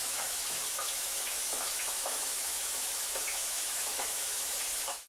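Jackfruit pieces frying in hot oil in a frying pan: a steady sizzle with scattered small pops and ticks. It stops abruptly shortly before the end.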